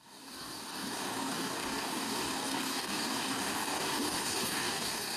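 New Holland 480 Special tractor's three-cylinder diesel engine running steadily, fading in over the first second.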